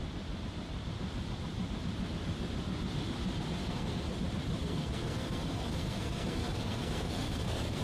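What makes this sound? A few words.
steam train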